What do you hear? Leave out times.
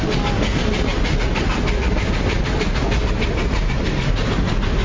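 Open-air passenger car of a steam-hauled excursion train rolling along the track: a steady rumble with a quick, even rhythm of clicks and rattles from the wheels and car.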